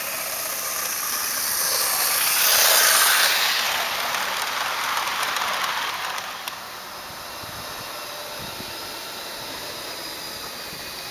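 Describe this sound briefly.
HO-scale model diesel locomotives running on sectional track.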